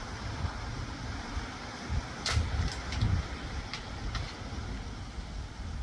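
A single sharp crack from a .22 PCP air rifle shot at an iguana about 10 yards away, followed by a few fainter clicks over the next two seconds as the pellet strikes and the hit iguana shifts in the branches. A low rumble runs underneath.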